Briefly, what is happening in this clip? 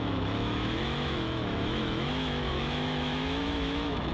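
On-board sound of a 410 sprint car's methanol-burning V8 racing on dirt, the engine pitch falling and rising again and again as the driver lifts for each corner and gets back on the throttle.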